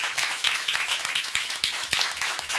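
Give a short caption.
Audience applauding.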